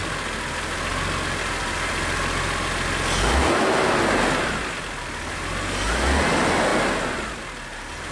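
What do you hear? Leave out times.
BMW E46 M3's S54 straight-six engine starting from cold and idling through a carbon-fibre Eventuri intake.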